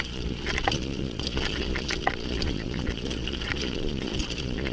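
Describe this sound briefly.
Mountain bike rolling down a rough dirt trail: a steady rumble of tyres and wind on the microphone, with frequent small rattles and clicks from the bike over stones.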